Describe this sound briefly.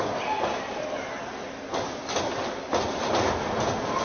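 Crowd noise with a series of sharp thuds from wrestlers' bodies hitting the wrestling ring's canvas and boards.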